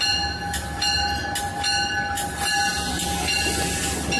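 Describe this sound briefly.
Metro-North train arriving at the station: a run of rapid, regular clicks with thin high squealing tones, getting louder.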